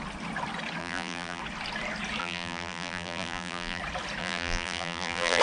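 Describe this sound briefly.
Water trickling and running in a concrete irrigation ditch, with small ticks and patters.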